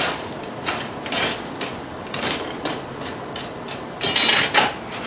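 Irregular light metallic clinks and scrapes of steel tools and stock being handled, with a longer scrape about three and a half seconds in.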